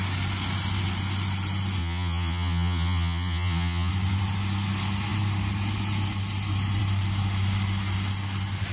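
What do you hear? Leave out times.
Diesel engines of Hino dump trucks running under load as they drive past close by, a low steady drone with no break in it.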